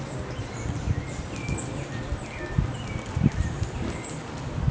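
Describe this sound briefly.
Small backyard birds chirping with many short, high notes.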